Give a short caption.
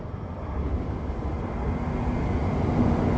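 An N700-series Shinkansen bullet train running into the platform, its rumble and rush of air growing steadily louder as the cars come alongside.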